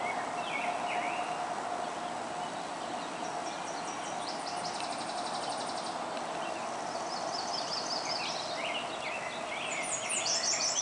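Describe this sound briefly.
Wild birds singing: a busy mix of chirps.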